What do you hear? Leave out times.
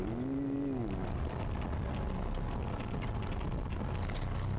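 Open vehicle driving along a road, its engine and road rumble running steadily under heavy wind noise on the microphone.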